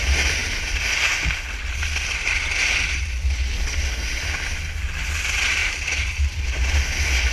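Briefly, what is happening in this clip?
Skis scraping and carving across packed snow.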